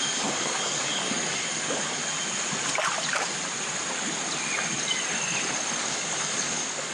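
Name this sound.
insects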